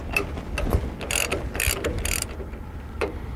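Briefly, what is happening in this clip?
Ratchet wrench clicking in short, irregular runs as the bolts of a hydraulic excavator's return filter cap are backed out.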